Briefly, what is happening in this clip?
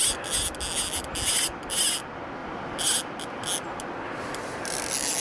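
Fly reel's click drag ratcheting in short, irregular spurts as a hooked pike is played on the line.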